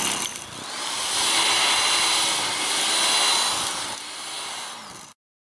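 Corded Toro electric snow blower running under load, its motor whining as the auger chews through snow and throws it. The sound cuts off suddenly about five seconds in.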